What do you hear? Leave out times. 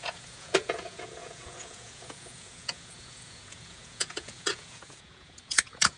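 Metal utensils clicking and scraping on a tabletop grill pan: a knife cutting grilled meat into pieces.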